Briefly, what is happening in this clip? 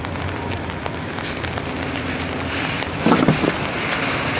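Steady outdoor street ambience, an even hiss of distant traffic.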